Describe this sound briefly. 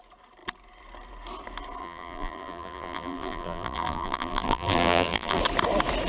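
A vehicle riding down a rough dirt track into a shallow stream ford.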